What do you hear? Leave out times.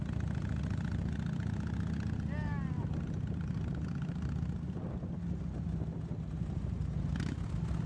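Harley-Davidson V-twin motorcycle engines running steadily while riding at parade pace, with wind on the microphone.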